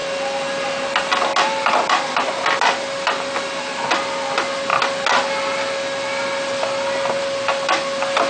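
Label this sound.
wiping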